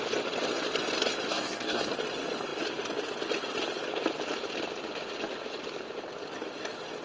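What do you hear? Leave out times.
Canadair CL-215's twin Pratt & Whitney R-2800 radial piston engines running at low taxi power, a steady, rough propeller-plane rumble.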